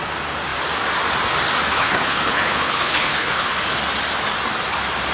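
Steam locomotives venting steam: a steady hiss that swells about half a second in, over a low hum.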